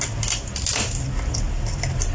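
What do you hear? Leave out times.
Irregular clicks and short scratchy scrapes of a hand tool worked along the edge of a phone's frame, scraping away what is left of the old screen.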